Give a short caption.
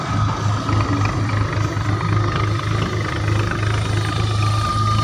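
Geomembrane seam welding machine, heated to 340 °C, running along the overlap of 1 mm liner sheets: a steady low hum with a thin high whine.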